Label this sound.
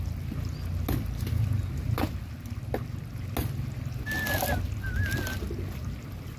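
machete chopping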